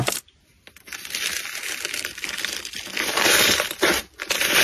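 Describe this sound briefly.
Hands squishing and pressing slime, giving a dense run of sticky clicks, pops and crackles.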